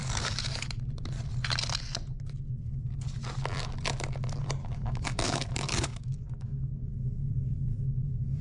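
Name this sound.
paper wrapping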